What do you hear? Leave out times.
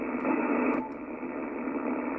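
Yaesu FTdx5000 HF receiver on 80 metres putting out steady band-noise hiss through its narrow audio filter: the excess noise that the owner blames on his loop-on-the-ground receive antenna having gone faulty.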